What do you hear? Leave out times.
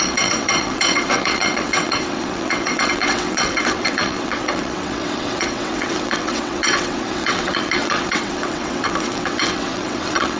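Table lead screw of a Burke #4 horizontal milling machine being turned by hand out of its nut, giving many small irregular metallic clicks and scrapes over a steady low hum.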